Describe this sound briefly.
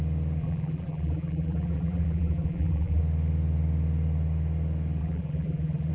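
Light propeller airplane's piston engine and propeller droning steadily at cruise, heard inside the cabin.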